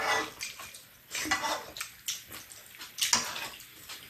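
Eating at a shared meal: metal spoons scraping and clinking against bowls and a frying pan, with chewing, in short irregular noisy bursts and a few sharp clicks.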